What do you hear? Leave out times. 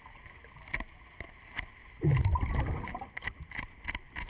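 Diver's breathing regulator underwater: a hiss on each inhalation.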